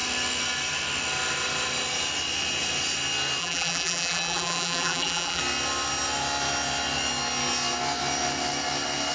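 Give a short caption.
Table saw running and cutting a miter through a curved wooden molding that is fed slowly by hand, a steady sound throughout.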